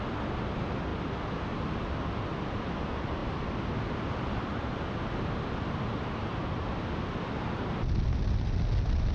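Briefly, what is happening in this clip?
Wind rushing over an exterior-mounted camera on a Cessna 172 landing, mixed with the airplane's engine and propeller.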